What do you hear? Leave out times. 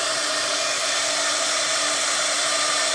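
CNC router's electric spindle running at speed, its small tapered bit cutting a carved relief into a wood panel: a steady whine of several held tones over a hiss of cutting noise.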